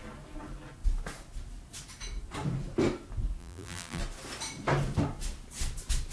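Scattered household knocks and clunks, with the loudest thump about two and a half seconds in.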